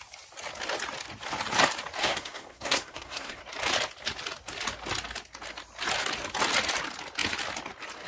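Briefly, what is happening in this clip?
Clear plastic bag and the brown paper wrapped around a transmission pump crinkling irregularly as they are handled and pressed to squeeze the air out of the bag.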